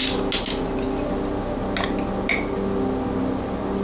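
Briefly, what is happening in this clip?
Light clinks and clicks of kitchen utensils being handled.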